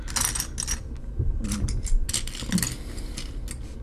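Loose plastic LEGO bricks clattering and clicking against each other as a hand rummages through a pile of them, a quick irregular series of small clicks.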